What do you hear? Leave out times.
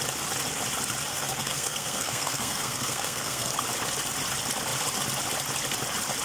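A small rocky stream pouring steadily through a narrow gap between boulders in a little cascade: an even splashing rush of water with no breaks.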